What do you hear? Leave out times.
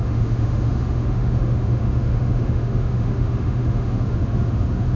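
Steady low rumble of a car being driven: engine and road noise that holds even throughout.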